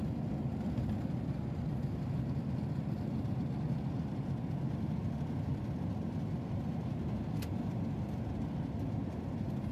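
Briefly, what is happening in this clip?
Car driving at speed, heard from inside the cabin: a steady low rumble of tyres on the road and the engine.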